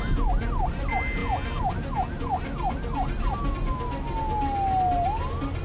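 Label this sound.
siren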